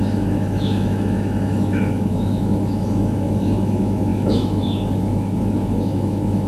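A steady low drone with a few fixed tones, unchanging throughout, with faint short high chirps dotted through it every second or so.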